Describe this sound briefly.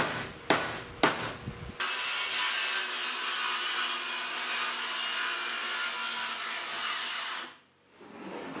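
Power tools at work on framing lumber: short runs of a drill driving screws, its whine dropping in pitch as each screw pulls tight.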